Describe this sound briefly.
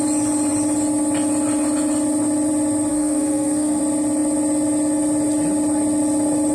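Steady hum of an electric machine with a constant high hiss over it, running evenly without change.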